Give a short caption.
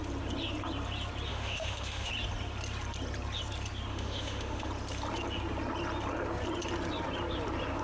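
Water trickling and dripping off a wet monofilament cast net as it is hauled out of the water hand over hand, with scattered small ticks and chirps.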